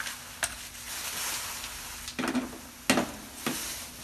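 A few light clicks and knocks from loosened lug nuts being handled by hand at a steel wheel: one small click, then three knocks in the second half.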